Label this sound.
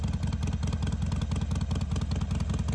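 motorcycle engine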